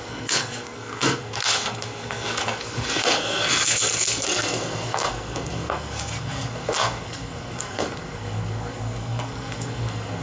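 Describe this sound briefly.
Trading cards and their foil pack wrappers being handled: sharp clicks and taps of cards, with several bursts of crinkling and tearing wrapper.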